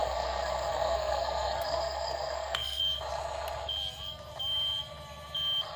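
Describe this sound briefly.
Double E E568-001 Volvo RC excavator working under remote control.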